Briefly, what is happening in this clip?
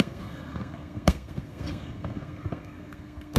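Fireworks going off.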